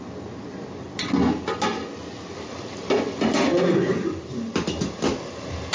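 Aluminium cooking-pot lid lifted off and set down, with several metal clanks and scrapes, followed by a few sharp metal clicks near the end.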